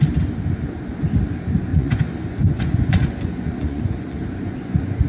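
A few scattered sharp clicks of a computer keyboard and mouse over a low, uneven background rumble.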